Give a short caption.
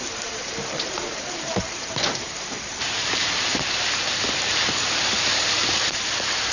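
A deck hose sprays a jet of water across a fishing boat's deck and onto the fish.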